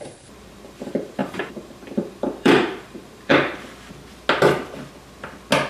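Small metal clicks and clinks as the retaining ring and quick-change bit sleeve of a Milwaukee M12 impact driver are worked into place with a flat screwdriver: light ticks at first, then four sharper clicks about a second apart.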